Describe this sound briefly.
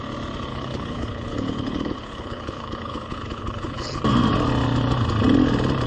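300cc two-stroke enduro dirt bike engine running at low trail speed, the throttle opening and closing.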